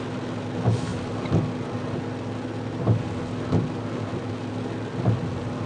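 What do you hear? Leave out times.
Windshield wipers sweeping a rain-wet windshield, heard from inside the car.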